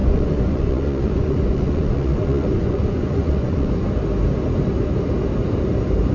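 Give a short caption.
Airliner jet-engine noise heard inside the cabin during taxi.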